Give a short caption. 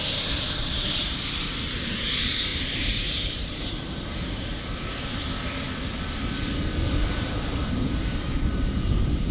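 2022 Gulfstream G600 business jet taxiing, its twin Pratt & Whitney PW815GA turbofans giving a steady high whine at taxi power.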